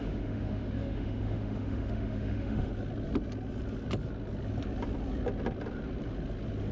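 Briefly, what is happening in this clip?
Boat's outboard motor running steadily with a low hum.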